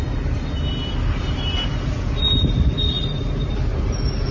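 Steady low engine and road rumble inside a moving Suzuki car's cabin in town traffic, with a single knock about two seconds in.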